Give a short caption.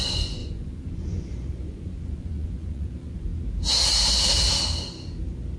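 A woman's audible Pilates breathing.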